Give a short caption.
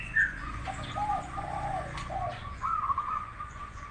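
Zebra dove (perkutut) cooing.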